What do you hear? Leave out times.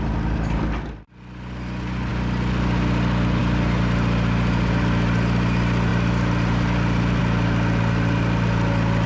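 Allis-Chalmers WD45 tractor's four-cylinder engine running at a steady speed while pulling a grain drill.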